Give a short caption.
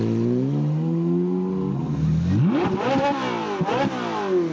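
Ferrari supercar engines at high revs: first hard acceleration, the engine pitch climbing and dropping back at each quick upshift.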